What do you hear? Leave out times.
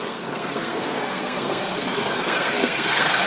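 Outdoor background noise.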